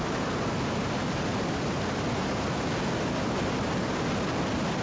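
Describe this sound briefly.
Loud, steady rush of whitewater: a river in spate pouring over rapids and falls between boulders.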